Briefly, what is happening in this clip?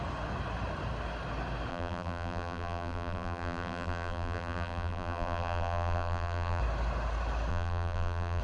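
Distant fire apparatus running steadily at a house fire, a continuous low rumble under a wide hiss as the ladder truck pumps water through its aerial nozzle.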